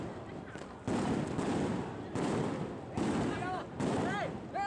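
Strings of firecrackers crackling in repeated bursts, each starting suddenly and fading over about a second, with voices calling out from the crowd near the end.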